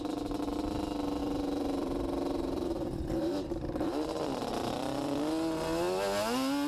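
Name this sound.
ATV engine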